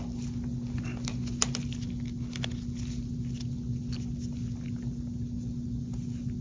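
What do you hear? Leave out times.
Scattered clicks and knocks of small dental tools being set down and picked up on a tabletop.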